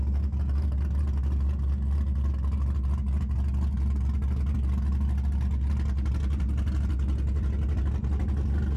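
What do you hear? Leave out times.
A car engine idling close by: a loud, steady low rumble that never changes pitch or level, with no revving.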